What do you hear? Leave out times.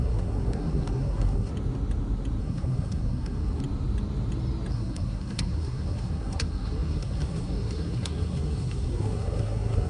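A car driving, heard from inside the cabin: a steady low engine hum under road and tyre noise.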